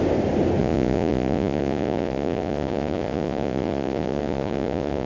sound of the waves, At the seaside
Zoom H2n MS+XY
Taitung County, Taiwan, 8 September 2014